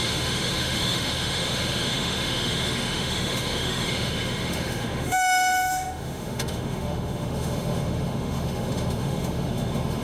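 SU45 diesel locomotive under way, its engine and running gear giving a steady low rumble. A high whine fades over the first few seconds, and one short horn blast sounds a little past five seconds in.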